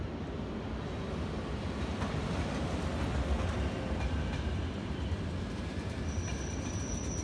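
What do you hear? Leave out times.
Train running on the rails with a steady low rumble.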